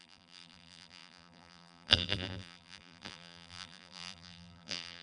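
A sharp knock about two seconds in as the A/C compressor's shaft and swash plate assembly is set down on the workbench, followed by a few lighter clicks and rustling as gloved hands handle the parts.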